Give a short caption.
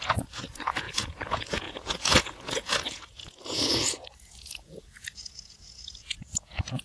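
Close-miked mouth sounds of someone eating: chewing and crunching food, with many irregular crisp clicks and wet smacks.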